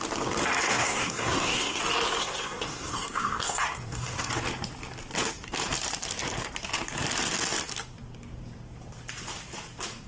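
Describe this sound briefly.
Thin plastic bag of jigsaw puzzle pieces crinkling as it is pulled open and emptied, with small clicks of the cardboard pieces spilling into the box.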